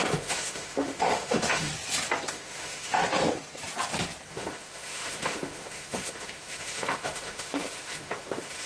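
A knife peeling a raw potato by hand: soft, irregular scraping strokes of the blade taking off the skin.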